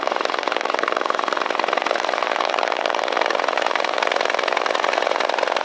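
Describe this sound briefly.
Turbine helicopter flying in and coming to a low hover: steady rapid rotor chop over engine noise.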